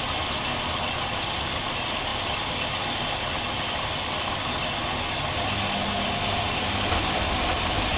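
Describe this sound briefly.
Hoover Quattro 1100 Autowasher front-loading washing machine tumbling wet laundry in water: a steady motor hum with water sloshing and scattered light knocks from the turning drum.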